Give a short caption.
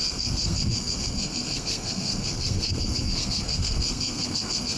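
Cicadas buzzing in a steady, high, finely pulsing drone, with a few low thumps here and there.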